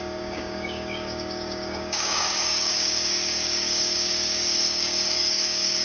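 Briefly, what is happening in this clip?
Compressed-air spray gun spraying in two long bursts of steady hiss.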